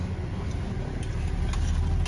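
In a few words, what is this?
car engine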